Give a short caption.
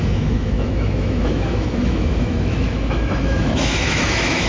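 Freight train carrying lorry semi-trailers on low pocket wagons rolling past, a steady rumble of wheels on rail with some clickety-clack.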